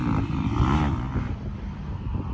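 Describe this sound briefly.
Dirt bike engine revving up through the gears, the pitch climbing and dropping again with each shift, over and over.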